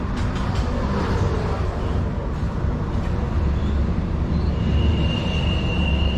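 Road traffic: a low, steady vehicle rumble, with a thin, steady high whine joining about five seconds in and holding.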